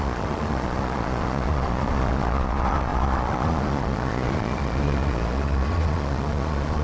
Contención Island Day 18 inner north - Walking to the sounds of Contención Island Day 18 Friday January 22nd
The Poplars High Street woodbine Avenue Back High Street
A man goes to the solicitors
A couple walk by
despite its small blue coat
their whippet looks cold
Traffic is not really distinguishable
A herring gull chuckles
a crow calls
England, United Kingdom, 22 January 2021